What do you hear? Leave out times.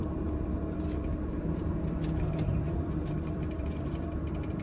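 Bobcat E50 mini excavator's diesel engine running steadily under hydraulic load, heard from inside the cab, with a steady drone. Occasional clicks and knocks sound over it.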